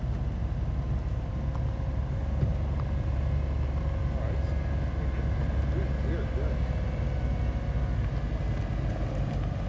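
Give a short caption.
Land Rover Discovery 5 engine running low and steady as the SUV creeps down a steep dirt hill in first gear (D1), at about 8 to 9 km/h.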